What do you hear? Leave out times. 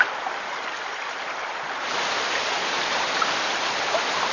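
Rushing water, like a flowing stream, as a continuous noisy background.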